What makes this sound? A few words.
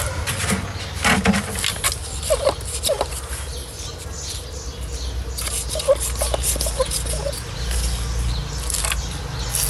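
rooster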